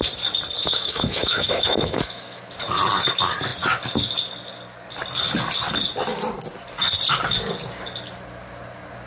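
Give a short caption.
Pembroke Welsh corgi and miniature schnauzer puppies play-fighting: bursts of yips and whimpers with scuffling and clicks of paws, broken by short lulls.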